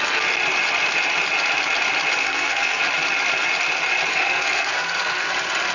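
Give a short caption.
Global EM 119-2 N-P picot industrial sewing machine running steadily at speed, its two needles, rotating hooks and hole puncher giving a dense, even whir.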